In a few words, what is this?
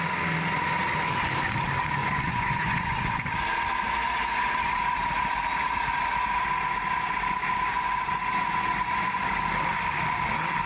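car engine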